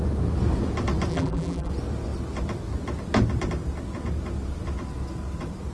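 Scattered light clicks and ticks in quick little groups, with one sharper click about three seconds in, over a low steady rumble.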